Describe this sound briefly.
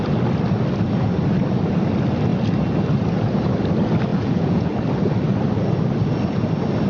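Bubble-type fish and meat washing machine running: water churning and bubbling steadily in its stainless steel tank as air is blown through it. A faint high tone comes and goes.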